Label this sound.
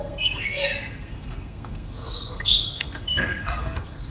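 magpie-robin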